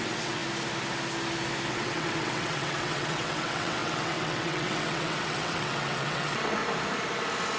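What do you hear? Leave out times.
Steady outdoor city traffic noise with a low engine hum on top.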